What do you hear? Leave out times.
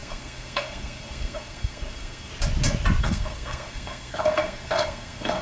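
Irregular metallic clinks and knocks of tools, bolts and nuts against the steel frame of a concrete block moulding machine as the mould is bolted to its carrier, some with a short ring.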